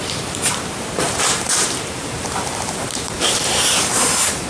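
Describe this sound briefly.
Domestic cat sniffing close to the microphone: a few short, separate sniffs and soft rustles.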